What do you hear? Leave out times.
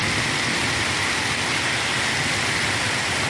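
Heavy downpour: rain pouring down steadily in a dense, even hiss.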